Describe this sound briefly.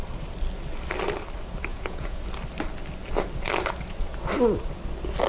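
Close-miked chewing of a thick gimbap roll filled with pork belly, spicy fire noodles, lettuce and a whole cheongyang chili. Chewing goes on throughout as many irregular small wet clicks and crunches.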